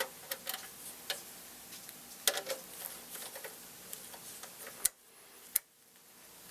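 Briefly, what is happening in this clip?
Ratcheting screwdriver driving the power supply's mounting screws into a metal computer case.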